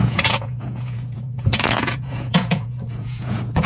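Small hard plastic pieces, LEGO bricks, clicking and clattering as they are handled: a few separate clicks and one longer rattle about two seconds in, over a steady low hum.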